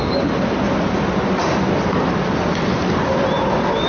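Open-air field ambience: a steady low background hum with faint high chirps, broken by one sharp knock about one and a half seconds in and a softer one just after.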